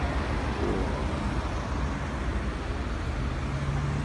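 Steady rumble of road traffic from cars passing on a multi-lane road, with a low steady hum joining about three seconds in.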